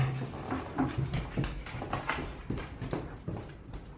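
Two dogs, a large husky-mix and a Dalmatian, moving about on a hardwood floor, their claws clicking and tapping irregularly. A brief low groan is heard at the very start.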